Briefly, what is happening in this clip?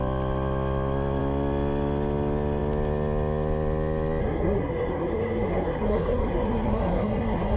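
Tomos moped's small two-stroke engine with a Tecno Bullet expansion exhaust, running under way.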